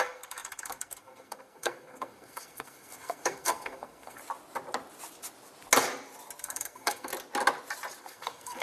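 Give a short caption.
A 22 mm open-end wrench breaking free the upstream oxygen sensor in a rusty exhaust manifold, after which the sensor is turned out: a run of irregular metal clicks, clinks and scrapes.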